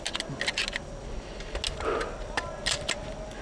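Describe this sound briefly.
Pump-action shotgun being reloaded between shots: an irregular series of sharp metallic clicks as shells are pushed into the magazine tube and the gun is handled.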